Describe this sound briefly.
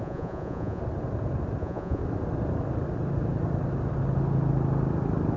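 Steady rumble of road traffic and wind rushing past a phone microphone on a moving bicycle, with a few sharp clicks.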